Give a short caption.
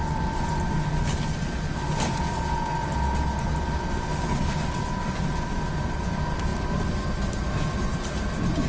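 KAMAZ-6282 electric bus under way, heard from inside the cabin: a steady electric drive whine over road and tyre rumble.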